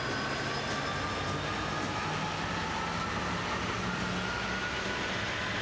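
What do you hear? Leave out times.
Class 66 diesel locomotive's EMD two-stroke V12 engine powering away as a light engine.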